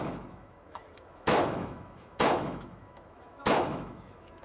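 Grand Power K100 rotating-barrel pistol firing three shots about a second apart, each ringing on in the indoor range. It opens on the fading echo of an earlier shot.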